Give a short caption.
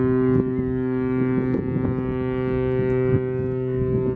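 The OOCL Hong Kong's ship's whistle sounds long, deep, steady blasts.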